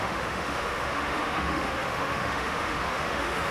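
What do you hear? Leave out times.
Underground metro station: a train's steady rumble and hiss growing slowly louder.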